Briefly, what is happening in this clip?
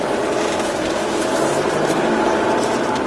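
Four-wheel-drive vehicle's engine running under load through soft dune sand, heard from inside the cabin.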